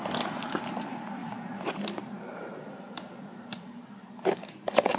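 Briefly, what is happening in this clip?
Hard plastic organizer box being handled and opened: its latches and lid click and the trays knock and rattle, with irregular sharp clicks.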